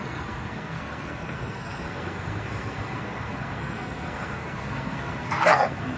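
Steady hum of road traffic, and about five seconds in one short, loud bark from a young guard-trained dog challenging a man who comes at the bag it is guarding.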